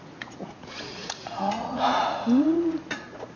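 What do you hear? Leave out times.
A person sipping and slurping spicy beef soup (yukgaejang) from a spoon, in two noisy bursts.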